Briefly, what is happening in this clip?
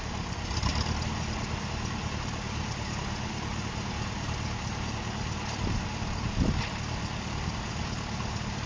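Cockshutt 30 tractor's four-cylinder gasoline engine running steadily at low speed, with a couple of brief louder moments.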